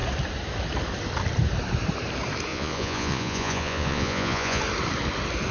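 Wind buffeting the microphone in an uneven low rumble, over the wash of surf on the beach.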